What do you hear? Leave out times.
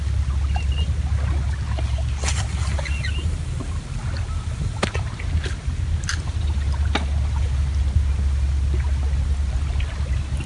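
Steady low wind rumble on the microphone by the water, with a few sharp clicks from the spinning rod and reel as a shrimp rig with a pyramid sinker is cast out and the line is set.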